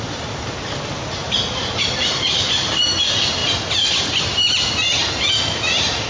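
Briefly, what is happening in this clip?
A bird singing.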